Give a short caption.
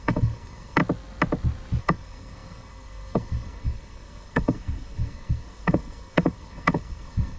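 Computer mouse and keyboard clicking irregularly, in quick runs of a few clicks with short pauses, over a faint steady hum.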